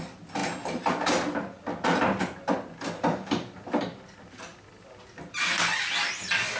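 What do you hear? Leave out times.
Kitchen handling sounds: a run of irregular knocks and clatter.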